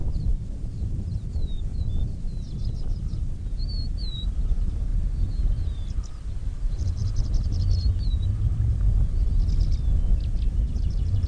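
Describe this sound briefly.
An uneven low rumble of wind on the microphone. Over it, birds chirp and whistle throughout in short rising and falling calls, and insects buzz faintly at times.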